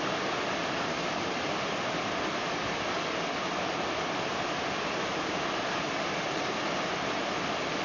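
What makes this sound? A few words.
floodwater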